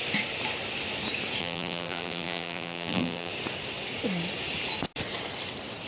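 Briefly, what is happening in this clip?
Outdoor ambience: a steady faint hiss with a few scattered short bird chirps.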